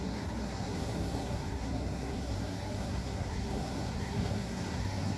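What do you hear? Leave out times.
Hitachi ZAXIS 210LCH excavator's Isuzu diesel engine running steadily under digging load, a continuous low hum with the hydraulics working the boom and bucket.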